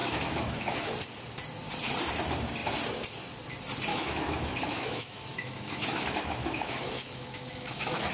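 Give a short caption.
Stamping press running a multi-station stamping die, clattering with metal clinking of the parts.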